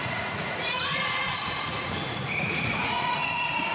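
Volleyball players' court shoes squeaking on a wooden sports-hall floor during a rally: several drawn-out squeaks, some sliding in pitch. Sharp thuds of the ball being passed and set are mixed in.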